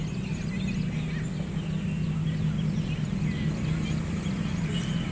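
Birds calling and chirping in the background, many short calls, over a steady low hum that drops away near the end.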